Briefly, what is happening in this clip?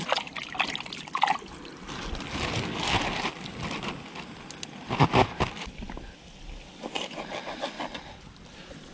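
Water sloshing and trickling, with irregular clicks and knocks throughout.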